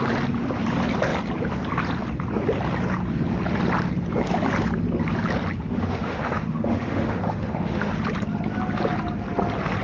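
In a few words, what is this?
wading water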